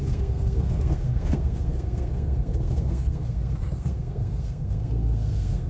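Moving car, heard from inside: a steady low rumble of engine and tyres on a rough, patched asphalt road, with a couple of light knocks about a second in.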